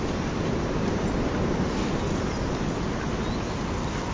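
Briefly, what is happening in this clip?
Outdoor ambience: a steady rushing hiss of background noise, with scattered short, high bird chirps.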